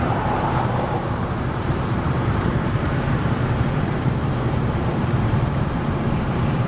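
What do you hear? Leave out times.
Cabin of a 2010 NABI 40-SFW transit bus cruising at highway speed: a steady low drone from its Cummins ISL9 diesel engine, mixed with tyre and road noise.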